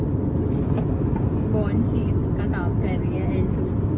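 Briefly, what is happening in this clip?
Steady airliner cabin noise in flight, a constant low rush of engine and airflow, with faint voices in the background.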